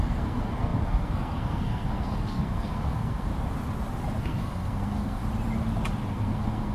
Humber River Park - Between Old Mill Subway station and Bloor street
Recorded right next to the river between the railway and the road.
Recorded on a Zoom H2N